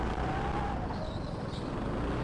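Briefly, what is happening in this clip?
Go-kart running at race speed, loud throughout.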